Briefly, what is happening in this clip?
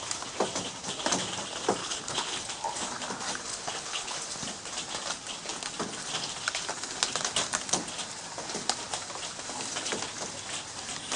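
Footsteps on wooden decking and fern fronds rustling: an irregular patter of light clicks over a soft hiss.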